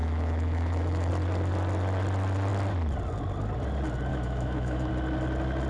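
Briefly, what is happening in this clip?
Motorcycle engine heard from a bike-mounted camera.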